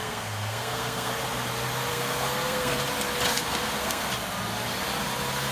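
Turbo-diesel engine of an LN106 Toyota Hilux working steadily under load as the truck crawls up a steep rocky bank, with a steady, slightly wavering whine above the engine note. A few sharp clicks come a little past the middle.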